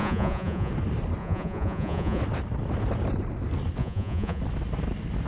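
Wind buffeting the microphone over a deep rumble as an unpowered reverse trike coasts downhill on asphalt, with occasional sharp clicks and knocks scattered through it.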